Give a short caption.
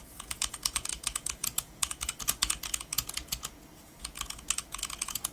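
Fast typing on a HyperX Alloy Origins 60 mechanical keyboard with HyperX Red linear switches and double-shot PBT keycaps.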